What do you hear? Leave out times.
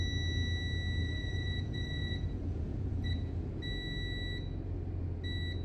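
Multimeter continuity beeper sounding as the probe touches a pad on the engine ECM circuit board, marking a connection traced from ECM pin 50.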